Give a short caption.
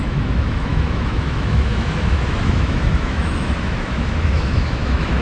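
Steady outdoor street ambience dominated by a deep, even rumble, with no distinct events.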